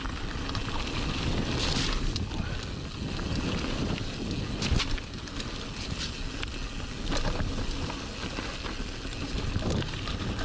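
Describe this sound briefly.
Mountain bike riding fast down gravel singletrack: steady wind buffeting the microphone over tyre noise on gravel and the bike's rattle, with a few sharp knocks from bumps in the trail.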